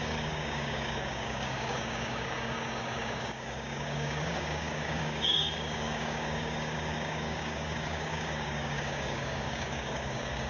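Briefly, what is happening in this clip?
Iveco Trakker 8x4 cement mixer truck's diesel engine running steadily at low revs, its pitch drifting gently up and down.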